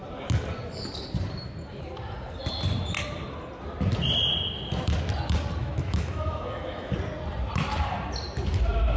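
Volleyball being struck during a rally: several sharp smacks of hands and forearms on the ball, echoing in a large sports hall, with players' voices in the background.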